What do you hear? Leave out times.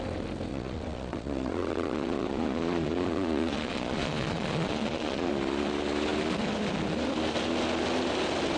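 BMW R1100GS motorcycle's boxer-twin engine running while being ridden off-road, revving up and down with the throttle.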